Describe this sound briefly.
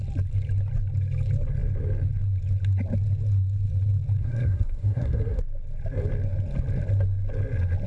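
Muffled underwater rumble of water moving against a waterproof action-camera housing as a freediver swims, with faint ticks and gurgles over a steady low drone.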